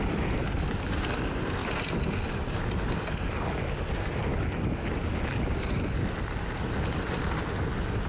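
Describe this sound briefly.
Wind buffeting the camera microphone as a mountain bike rolls fast downhill on a dirt trail, over the rumble of knobby tyres on dirt. Occasional sharp clicks and rattles come from the bike over bumps.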